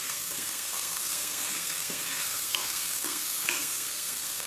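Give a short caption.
Sliced onions, green chillies, mint and coriander sizzling in hot oil and ghee in a pressure cooker pan, stirred with a wooden spatula that knocks and scrapes against the metal now and then.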